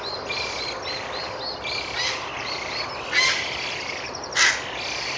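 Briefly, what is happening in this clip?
Birds chirping and trilling over a steady outdoor background noise.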